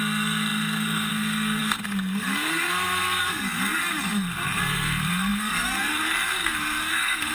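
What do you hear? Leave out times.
Formula Student race car engine heard close up from the roll bar.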